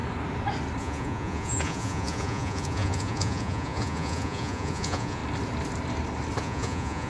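Longboard wheels rolling on a concrete path, a faint steady rumble with scattered light clicks as the wheels cross pavement joints.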